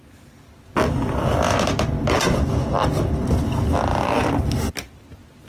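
An inflated rubber balloon pressed and rubbed by hand against a carpet, squeaking and scraping for about four seconds. It starts about a second in and cuts off abruptly near the end.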